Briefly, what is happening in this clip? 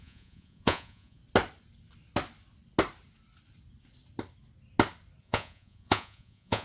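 A machete chopping into a branch.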